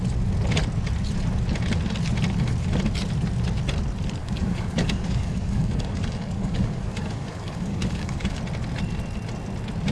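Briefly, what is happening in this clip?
Wind buffeting the microphone of a camera on a moving bicycle: a steady low rumble with scattered clicks and knocks.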